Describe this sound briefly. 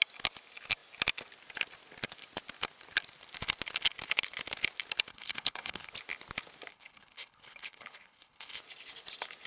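Sped-up sound of flat-pack furniture assembly: a dense, rapid clatter of clicks and taps from panels, hardware and tools.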